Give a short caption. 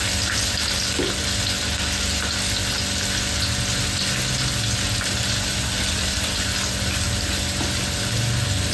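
Sliced shallots, garlic and chillies sizzling steadily in hot oil in a pan, being sautéed until the shallots wilt.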